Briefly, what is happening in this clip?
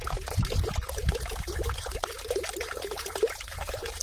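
Water steadily pouring and splashing into a round stone water basin (sugwak, a stone 'heobeok'). A low rumble comes and goes underneath.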